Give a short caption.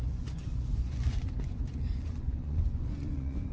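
Low, steady road and engine rumble inside a moving car's cabin.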